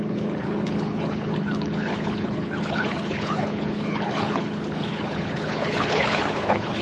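Wind on the microphone and water lapping at a lake's edge, over a steady low hum.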